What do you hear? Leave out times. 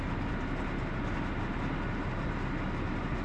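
Steady rumble and hiss of a car heard from inside the cabin, unchanging throughout.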